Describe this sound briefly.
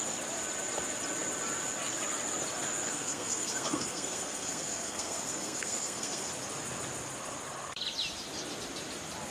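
Countryside ambience: a steady high-pitched insect drone throughout.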